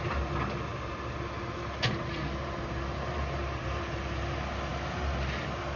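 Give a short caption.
Komatsu PC70 compact excavator's diesel engine running steadily with a low rumble and steady hum, while the machine works its boom and tracks.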